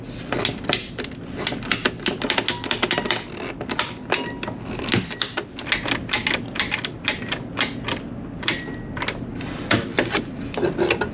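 Hand pipe cutter being worked through a black ABS drain pipe: a long run of sharp, irregular clicks, several a second, that stops about a second before the end as the cut is finished.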